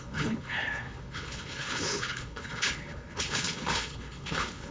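Scattered light metallic clicks, knocks and rattles from a two-wheeled beach cart's metal frame and handle as it is gripped and tipped back on its balloon wheels, with a brief squeak about a second in.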